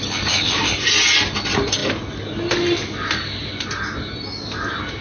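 Crows cawing repeatedly, with several caws in the second half. Moringa leaves are pulled off their stems by hand, with a brief loud rustle about one and a half seconds in.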